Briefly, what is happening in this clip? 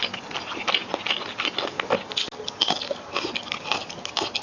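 Close-miked eating: a person chewing and biting thick potato noodles and tofu, with many small sharp, clicky mouth noises coming irregularly throughout.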